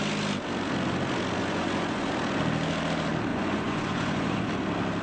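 Heavy military vehicle engine running as the vehicle drives off-road, heard from on board, with a dense hiss over the engine note. The engine note drops a little about half a second in.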